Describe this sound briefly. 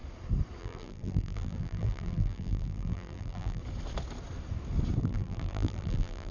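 Mountain bike riding down a dirt trail: tyres rumbling and the bike rattling and knocking over bumps, with wind buffeting the camera microphone.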